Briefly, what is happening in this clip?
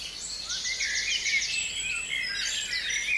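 Several songbirds singing at once, a busy mix of high chirps and trills.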